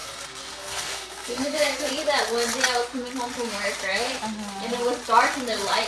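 People talking, a conversation of several voices.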